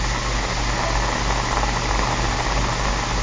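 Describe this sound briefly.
Batter-coated frozen Oreos deep-frying in hot oil in a stainless steel pot: a steady sizzling hiss of bubbling oil.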